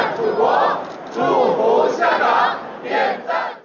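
A large group of young people shouting together in unison, several short cheering phrases one after another.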